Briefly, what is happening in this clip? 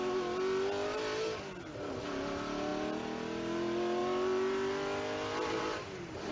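Race-car engine accelerating hard through the gears.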